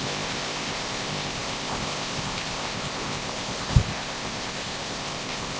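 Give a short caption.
Heavy thunderstorm rain pouring down steadily: a dense, even hiss of drops hitting the ground and surfaces.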